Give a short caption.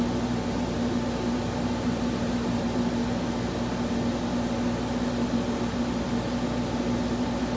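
Steady mechanical hum with one constant low tone over an even hiss, unchanging throughout.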